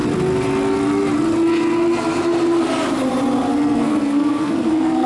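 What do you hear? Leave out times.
Racing motorcycle engines running loud and continuous, their pitch climbing slowly and stepping back down several times.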